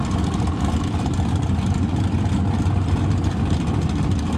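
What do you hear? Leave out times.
Drag race car's engine running loudly and steadily while staged at the starting line.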